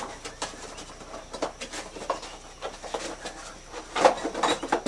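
A small cardboard parts box being opened and a part taken out and set down: irregular rustling, scraping and light knocks of cardboard and plastic, busiest near the end.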